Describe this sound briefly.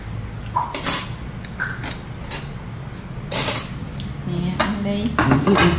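Tableware clinking during a meal: chopsticks tapping against ceramic bowls in a string of irregular clicks.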